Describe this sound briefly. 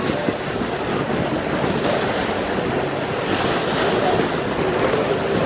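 Choppy, wind-driven river waves splashing and breaking against the shore, with wind buffeting the microphone.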